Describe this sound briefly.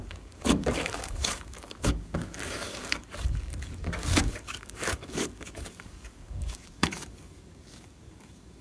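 Hands squeezing, kneading and poking a large lump of slime mixed with clay, with irregular clusters of small pops and clicks as trapped air is pressed out, and brief quieter pauses between handfuls.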